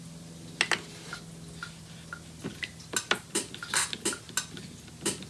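Drum samples played back from a Roland SP808 sampler: one sharp hit about half a second in, then a quick run of crisp, bright percussive hits from about two and a half seconds in, over a steady low hum.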